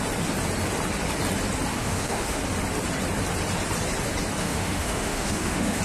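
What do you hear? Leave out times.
Steady rain falling on broad papaya leaves and the surrounding foliage.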